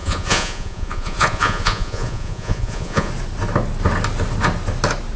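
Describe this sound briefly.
Irregular small metallic clicks and ticks as a 1/8 inch Allen key turns screws into a metal valve bracket, over a low steady hum.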